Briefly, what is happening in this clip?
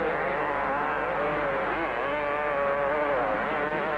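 Several two-stroke motocross bikes racing through a corner, their engine notes rising and falling and overlapping as the riders rev out and back off.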